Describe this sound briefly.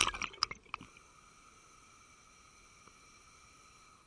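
Scuba diver breathing through a regulator underwater.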